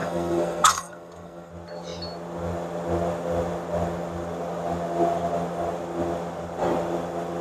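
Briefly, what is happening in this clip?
A steady low machine hum, with scattered metallic clicks and clinks as parking-brake shoes and their springs are handled and fitted onto a car's rear brake backing plate around the hub.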